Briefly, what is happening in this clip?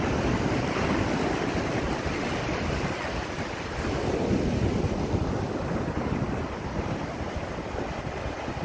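Storm surf breaking on a fine-pebble shingle beach.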